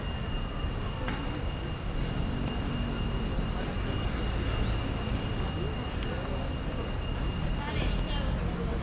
Soundscapes > Nature
Cardiff - Otter Statue, Bute Park
fieldrecording, urban